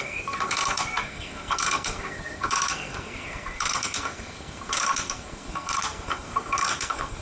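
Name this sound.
ratchet wrench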